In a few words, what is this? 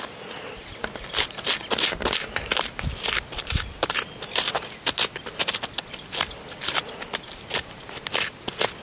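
scraping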